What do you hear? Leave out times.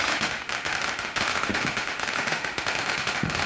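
Fireworks going off.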